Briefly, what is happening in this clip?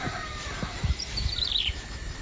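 Outdoor birdsong.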